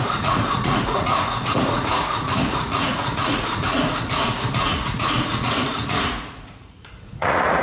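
Metal bench plane taking quick, rhythmic strokes, about three a second, across the end grain of a board clamped in a vise, shaving off the excess down to the line. The strokes stop about six seconds in, and a single loud knock follows about a second later.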